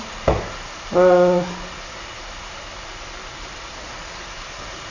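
Balls of mandazi dough deep-frying in a pot of hot oil, giving a steady sizzle. A single knock comes about half a second in.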